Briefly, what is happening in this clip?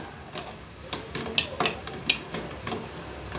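Live click beetles dry-roasting in a covered pan, jumping in the heat against the pan and its glass lid: irregular sharp clicks and taps, some in quick clusters. The beetles are not yet all dead.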